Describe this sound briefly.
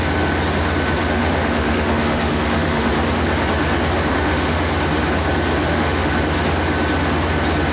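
Steady drone of a ship's engine-room machinery: a deep, unchanging hum with a faint steady high whine riding over it.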